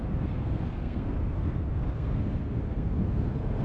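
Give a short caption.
Steady wind rumble on the microphone of a camera mounted outside a Ford Bronco Wildtrak driving a dirt track, with the truck's running noise beneath.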